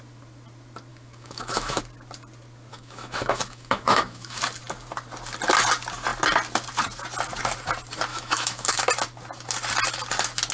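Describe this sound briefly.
Hands opening a cardboard trading-card box and handling foil card packs: scattered rustling, crinkling and tearing of cardboard and foil wrappers, with a few sharper clicks.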